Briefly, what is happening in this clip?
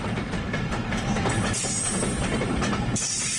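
A train of new GE ES30ACi locomotives rolling past, wheels clicking over the rail joints under a steady rumble.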